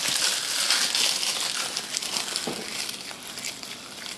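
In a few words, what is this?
seaweed sheet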